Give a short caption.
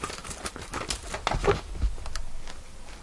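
A Siamese cat pouncing on and batting a toy mouse on a string, its claws scratching and catching on a woven rug in irregular bursts of scraping and clicks.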